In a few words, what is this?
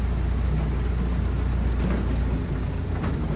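truck engine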